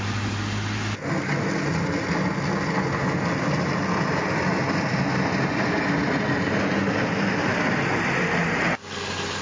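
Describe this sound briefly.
Farm tractor engines working under load while pulling manure spreaders, in several clips joined with sudden changes in sound.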